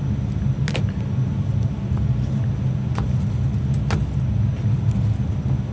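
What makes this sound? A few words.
clicks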